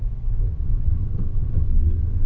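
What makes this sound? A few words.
car engine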